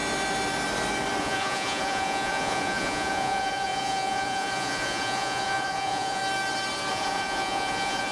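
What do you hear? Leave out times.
CNC wood shaper running, its spindles giving a steady multi-tone whine.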